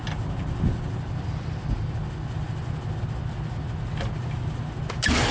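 Packaged rooftop HVAC unit running with a steady low rumble. About four and a half seconds in it turns suddenly louder with a steady whine as the belt-driven indoor blower comes on after the fan terminal is jumped out; the blower has known belt and pulley problems.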